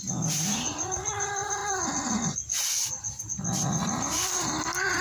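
Injured cat giving two long, drawn-out cries while being stroked, each rising and then falling in pitch. They are cries of pain from a leg injury.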